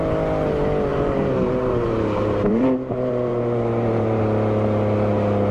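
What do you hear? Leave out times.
BMW G80 M3's twin-turbo inline-six, with a non-resonated single midpipe, running hard on track: the engine note climbs through the revs.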